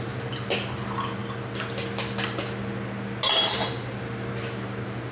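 Kitchen dishware clinking and knocking: a few light clicks, then a loud, ringing clatter of dishes about three and a half seconds in, over a steady low hum.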